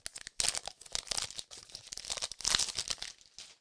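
Packaging crinkling and rustling in the hands as the gateway is unwrapped and handled, in irregular crackling bursts that stop shortly before the end.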